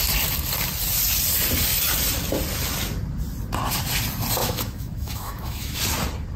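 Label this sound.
plastic wrap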